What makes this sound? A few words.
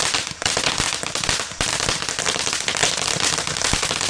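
fireworks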